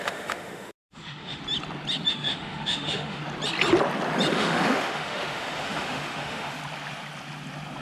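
Shallow seawater splashing and sloshing as someone wades through it, loudest about three and a half seconds in and settling into a steady quieter wash, with a run of short high chirps just before the loudest part.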